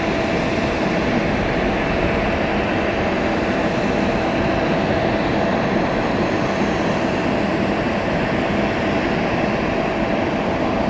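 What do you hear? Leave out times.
Steady, unchanging drone of a parked Boeing 767 airliner's running machinery, with a constant whine running through it.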